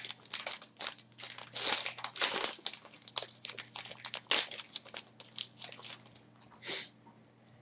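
Hockey trading cards being handled and flipped through by hand: a fast run of crinkling, rustling strokes that stops about six and a half seconds in.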